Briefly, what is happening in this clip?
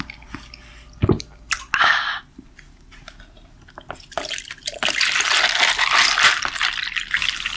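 Close-miked eating sounds: crunching and chewing with many short clicks.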